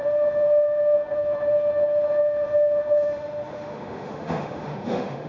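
A steady, high warning tone sounds on a Barcelona Metro L10 train for about four seconds over the train's rumble. It is followed by two sharp thuds.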